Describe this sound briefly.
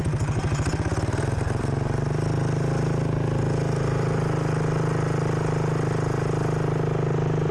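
Modified Predator 212 single-cylinder four-stroke engine on a mini bike, running loud under way, its pitch rising and falling several times with the throttle.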